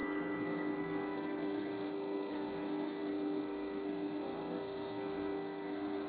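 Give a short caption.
Induction hardening line for steel plate running: a loud, steady, high-pitched whine with fainter tones above and below it, over a lower steady hum. The whine comes from the induction heating coils and their medium-frequency power supply while the plates are being heated.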